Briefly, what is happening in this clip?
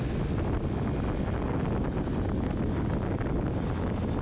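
Wind rushing over a motorcycle-mounted camera microphone at riding speed, with the motorcycle's engine humming steadily underneath.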